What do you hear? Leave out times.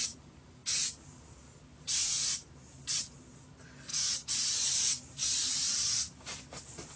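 Aerosol can of black spray paint hissing in about seven separate bursts.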